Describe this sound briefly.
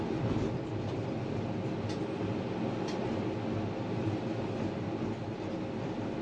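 Tram running on its rails, heard from inside behind the front window: a steady rolling rumble with a constant hum and a scattering of short, light clicks.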